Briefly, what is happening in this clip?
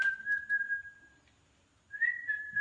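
A person whistling a slow tune in short wavering phrases that glide up and down, with sharp clicks scattered among the notes.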